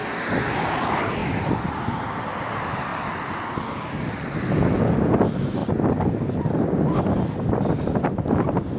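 Wind buffeting the microphone over the hiss of road traffic passing. The buffeting turns heavier and gustier about halfway through.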